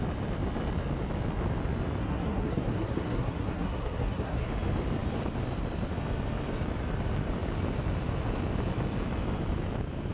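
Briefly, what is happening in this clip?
Motorcycle at speed on a race track, heard from a camera mounted on the bike: heavy wind rush over the microphone with the engine running underneath.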